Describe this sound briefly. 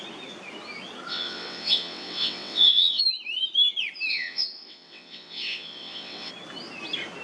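Oriental magpie-robin singing.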